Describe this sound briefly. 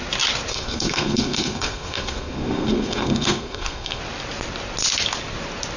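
A small white plastic iPhone dock handled in the hands.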